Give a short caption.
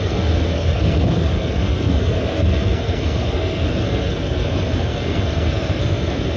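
Steady running rumble of a moving passenger train heard from inside the carriage: wheels rolling on the rails.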